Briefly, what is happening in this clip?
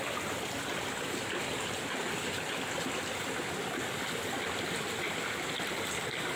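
Small rocky forest stream running steadily.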